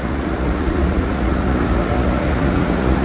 瑞芳車站, New Taipei City - In the train station platform
In the train station platform, Traveling by train, Train arrival platform
Zoom H4n+ Soundman OKM II
Ruifang District, New Taipei City, Taiwan, 29 June 2012